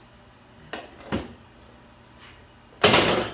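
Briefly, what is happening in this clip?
Tools and metal parts being handled: scattered clanks and knocks.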